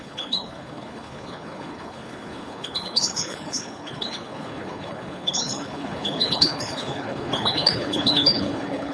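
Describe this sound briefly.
European goldfinches twittering in short bursts of high chirps that come and go throughout.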